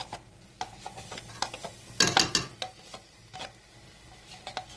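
Clinks and knocks of a metal spoon and a plastic cream tub against a stainless steel cooking pot as fresh cream is poured onto roasted semolina. The loudest part is a quick cluster of several knocks a little over two seconds in.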